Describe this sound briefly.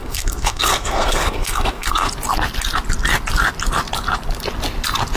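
Close-miked eating sounds of a woman chewing and biting into braised pork: irregular wet clicks and soft crunches that keep going.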